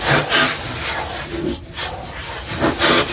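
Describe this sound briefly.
Bristles of a small paint brush scrubbing and dabbing primer onto the inside of a metal lathe base, in short irregular strokes.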